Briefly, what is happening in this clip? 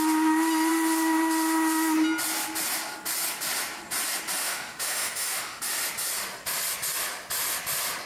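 Steam locomotive hissing.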